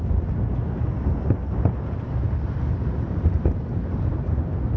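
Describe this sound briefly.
Wind buffeting the microphone over the low rumble of a Mango velomobile rolling along city pavement, with a few sharp knocks scattered through it.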